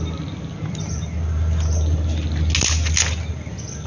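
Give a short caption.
Dry sticks cracking and clattering as firewood is gathered onto a pile.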